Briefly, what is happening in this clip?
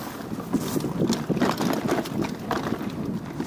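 Wind buffeting an action camera's microphone in an uneven low rumble, with scattered sharp clicks and knocks.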